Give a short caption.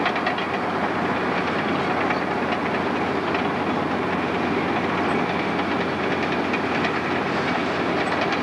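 Caterpillar D8N crawler dozer working and pushing dirt: its diesel engine runs steadily under load amid the clanking of steel tracks, with a couple of squeals that slide in pitch.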